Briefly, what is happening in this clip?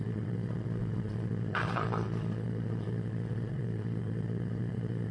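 Steady low hum of room tone.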